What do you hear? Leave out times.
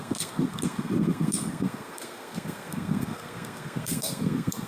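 LEGO bricks being handled: a scattering of sharp plastic clicks and clatters as pieces are picked up, turned and set down, over low rustling from hands moving against the table.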